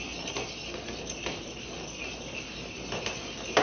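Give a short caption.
Motorized 'electric weasel' ball toy whirring steadily as its plastic ball rolls over a ceramic tile floor, with irregular sharp plastic clacks as it knocks about.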